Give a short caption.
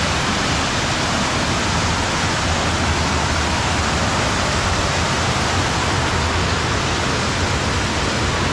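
Steady rushing of a waterfall cascading over stepped rock ledges in a gorge.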